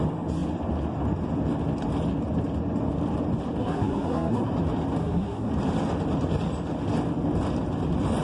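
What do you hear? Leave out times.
Interior sound of a 2008 NABI 45C transit bus's Cummins Westport ISL G natural-gas inline-six and Allison automatic transmission pulling away.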